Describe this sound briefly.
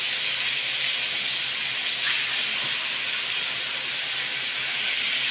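Marinated pork liver slices sizzling in hot rendered pork fat in a wok as they are laid in one after another.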